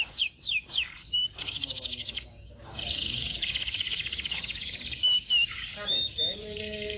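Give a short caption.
Canary singing.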